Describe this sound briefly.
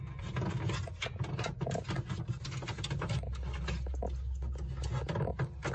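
Plastic parts of a capsule toy vending machine being forced together by hand as its coin mechanism is pushed into a tight slot in the base: irregular clicks, knocks and scrapes over a low rumble of close handling noise.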